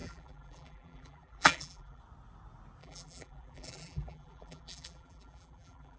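Kittens scrabbling and pawing in a crocheted yarn basket: light scratching and ticking of claws on the yarn, with one sharp click about one and a half seconds in and a dull thump about three and a half seconds in.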